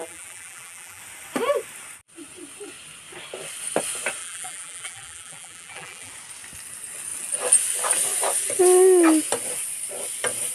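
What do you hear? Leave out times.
Onion and tomato masala frying in a wok over a wood fire, sizzling, while a steel ladle stirs and scrapes against the pan.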